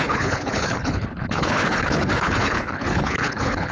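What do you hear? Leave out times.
Typhoon winds gusting at around 50 m/s, buffeting the microphone.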